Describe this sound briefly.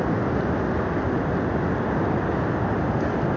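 Steady, loud rushing of a glacier-burst flash flood, a torrent of water, mud and rock surging down the valley.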